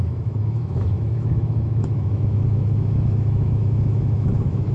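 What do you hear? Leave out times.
Cummins ISL9 diesel engine of a 2010 NABI 40-foot transit bus running steadily under way, heard from on board.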